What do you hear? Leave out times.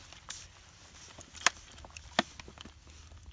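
An otter cub suckling and chewing at a milk bottle's teat while held in gloved hands.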